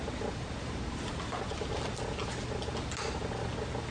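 Small cardboard product packaging being handled and opened: light scattered clicks and taps, with one sharper click about three seconds in, over a steady low room hum.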